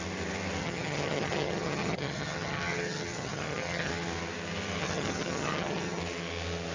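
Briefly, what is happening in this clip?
Several small-capacity racing motorcycles revving hard through a corner, their engines overlapping and rising and falling in pitch as riders shift and pass.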